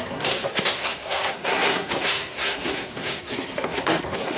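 Large paper posters being handled and rolled up, rustling and crinkling in a run of quick, uneven scrapes.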